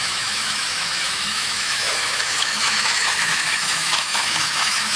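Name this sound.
hiss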